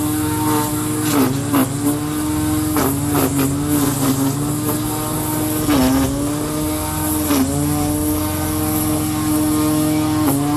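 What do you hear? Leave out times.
Electric grass trimmer running with a steady whine.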